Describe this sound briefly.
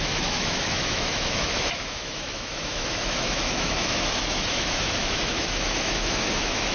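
Waterfall in heavy flow: a steady roar of falling water and spray.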